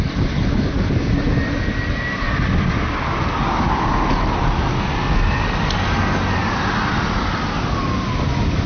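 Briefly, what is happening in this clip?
Wind noise on the microphone of a moving bicycle.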